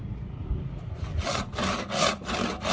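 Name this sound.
hand saw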